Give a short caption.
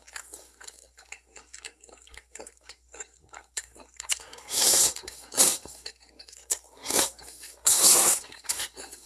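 A person chewing food close to the microphone, with a steady run of wet mouth clicks.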